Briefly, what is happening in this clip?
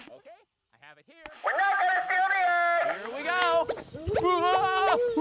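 A person's high-pitched wordless vocalizing: calls that rise and fall in pitch, broken by short pauses.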